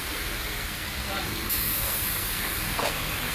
Beitou, Taipei - Motorcycle repair shop